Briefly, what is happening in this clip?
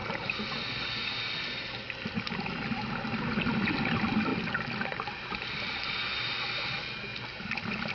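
Scuba regulator breathing heard underwater.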